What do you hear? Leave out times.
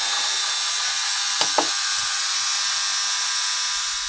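Ultrasonic cleaner running with a watch bracelet and parts in its fluid bath.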